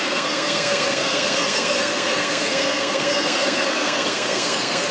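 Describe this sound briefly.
Double-stack intermodal well cars of a freight train rolling past close by: a steady rumble of steel wheels on rail.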